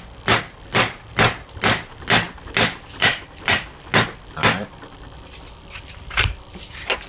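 Hammer blows on a wooden board, driving stacked hard drive magnet assemblies together in a bench vise: about eleven sharp knocks, a little over two a second, that stop about four and a half seconds in, followed by two lighter knocks.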